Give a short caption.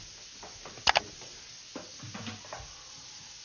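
Beyond Meat plant-based burger patties sizzling steadily in grapeseed oil in a hot frying pan. Several sharp clinks and knocks of utensils and seasoning containers against the pan and counter.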